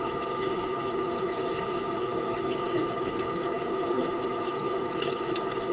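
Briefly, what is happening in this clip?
A steady electrical or mechanical hum made of several even tones, with a few faint clicks and brief high chirps.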